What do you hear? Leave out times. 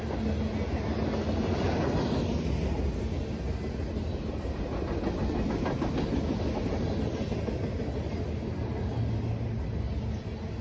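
Freight cars of a manifest train rolling past.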